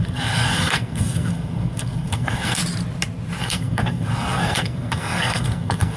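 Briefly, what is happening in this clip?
Paper being handled, pressed and smoothed down by hand: soft rubbing and rustling with scattered light taps and clicks, over a faint steady hum.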